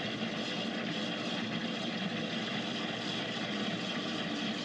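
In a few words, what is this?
faucet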